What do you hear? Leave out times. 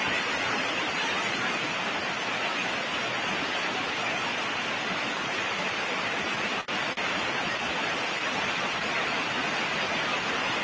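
Steady background hiss with no other sound.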